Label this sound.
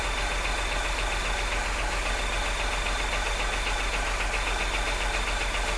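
engine drone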